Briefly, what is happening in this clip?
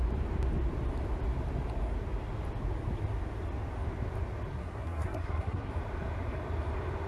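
Boeing 777-200ER's Rolls-Royce Trent 892 turbofans running at low thrust as the jet taxis and turns onto the runway, a steady rumble with wind on the microphone.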